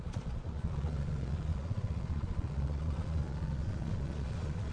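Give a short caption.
Honda CB500X's parallel-twin engine running steadily under way, with wind rushing over the microphone.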